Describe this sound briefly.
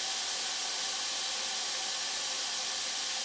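Steady, even hiss at a low level, unchanging throughout.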